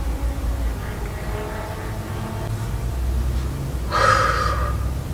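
A woman's heavy sigh about three and a half seconds in, over a low steady rumble inside a car cabin.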